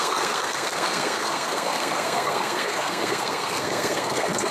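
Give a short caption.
Small sea waves washing against shoreline rocks, with water trickling among them: a steady wash with a few light knocks.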